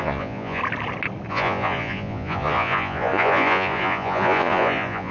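Shallow seawater splashing and sloshing, louder in the second half, with one sharp click about a second in.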